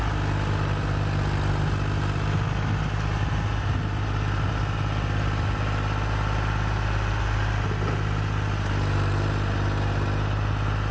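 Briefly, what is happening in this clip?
John Deere 5042 D tractor's three-cylinder diesel engine running steadily under heavy load, pulling a fully loaded trolley hard enough that the front wheels lift off the ground.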